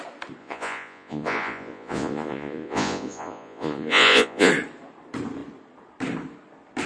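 Irregular thumps and taps of a basketball game on a hardwood court: the ball bouncing and players' feet landing. The loudest is a short burst a little past three and a half seconds in.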